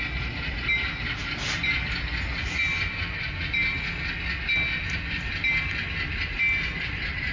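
Sound-equipped HO scale ALCO RS3 model locomotive with its bell ringing about once a second over a low diesel engine sound, and a couple of short air hisses about one and a half and two and a half seconds in.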